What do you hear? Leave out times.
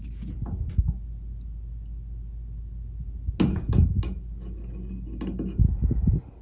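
Needle-nose pliers clicking and scraping against a shower mixing valve as its cold-side check valve is pulled out.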